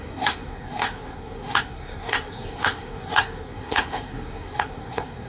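Kitchen knife slicing small onions into wedges on a wooden chopping board: a series of sharp knocks as the blade hits the board, about two a second, the last few fainter.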